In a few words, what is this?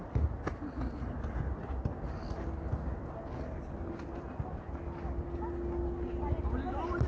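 football game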